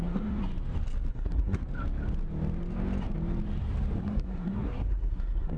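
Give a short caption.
Subaru WRX's flat-four engine heard from inside the cabin, revving up and dropping back again and again in short surges as the car is driven around a skidpan.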